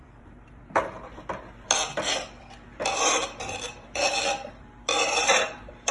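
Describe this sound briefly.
Chopped cucumber cubes being pushed off a clear cutting board into a glass bowl.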